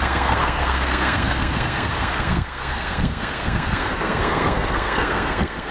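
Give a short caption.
Wind buffeting the camera's microphone.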